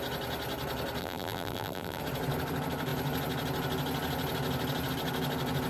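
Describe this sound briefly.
Sewing machine's bobbin winder running steadily, winding thread onto a bobbin.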